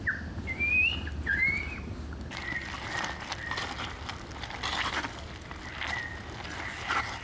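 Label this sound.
chopsticks stirring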